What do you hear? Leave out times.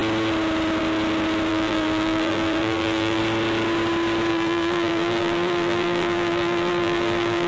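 Electric motor and propeller of a Stryker F-27C RC flying wing, heard from a camera strapped to the plane.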